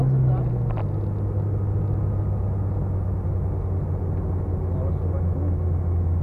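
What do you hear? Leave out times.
Car engine heard from inside the cabin during a track session, holding a steady note through a long corner.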